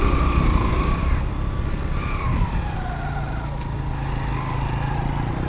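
Motorcycle engine revving hard under load as it pushes through a deep stream crossing, its pitch held high for about three seconds and then falling away to steadier, lower running.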